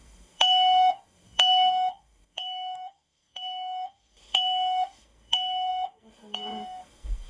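An alarm clock beeping: seven evenly spaced high beeps, about one a second, each about half a second long, sounding a wake-up alarm. A low rumbling noise follows near the end.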